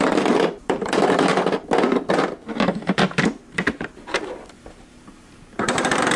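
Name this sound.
plastic capsules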